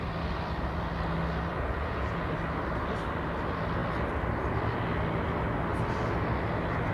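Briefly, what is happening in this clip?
Boeing 747-400 freighter's four jet engines on final approach, a steady drone that grows slowly louder as the aircraft nears, over a steady low hum.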